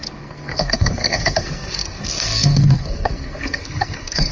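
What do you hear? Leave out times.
Laser sailing dinghy under way: water splashing against the hull, with irregular knocks and clicks from the boat and its fittings.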